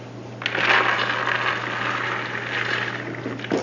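Soaked, drained mixed beans sliding out of a plastic bowl and pouring into a slow cooker, a steady rushing rattle that starts about half a second in and tapers near the end, followed by a couple of knocks.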